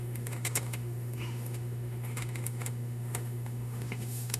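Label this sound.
battery cables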